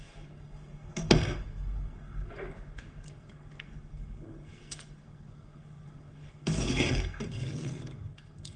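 Kitchen utensils knocking and scraping against pots and dishes while cooked glutinous rice balls are moved into cold water, with a sharp knock about half a second in and a louder rush of noise near the end, over a steady low hum.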